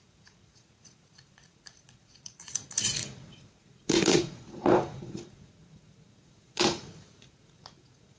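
Small metal parts of a mini HVLP spray gun being handled during disassembly: a few faint ticks, then a handful of sharp clicks and knocks, the loudest about four and five seconds in, as parts are set down on the tabletop.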